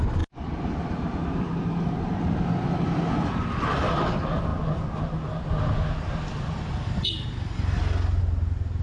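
A motorcycle's engine running as it comes along the road and goes past, its low rumble swelling to its loudest about seven and a half seconds in. The sound drops out for a moment under half a second in.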